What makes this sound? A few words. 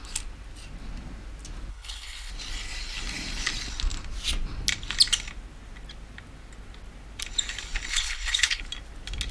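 pencil sharpener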